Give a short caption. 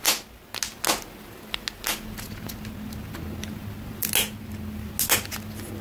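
Kinder Joy plastic egg shells being handled and opened: scattered sharp plastic clicks and taps, with stretches of crinkling and tearing as the foil seals on the egg halves are peeled back.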